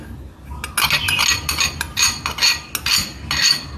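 A quick run of glass-and-metal clinks, about four a second, starting about a second in: the last of the dissolved baking powder being tapped and scraped out of a small glass bowl into a stainless steel mixing bowl.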